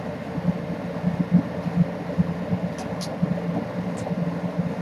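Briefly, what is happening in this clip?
Steady low hum of room noise.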